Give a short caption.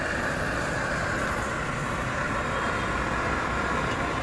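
Steady roar of a street-food stall's gas burner under an iron pan.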